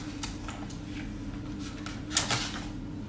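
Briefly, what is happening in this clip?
Pages of a glossy magazine being turned: a few short papery swishes and flicks.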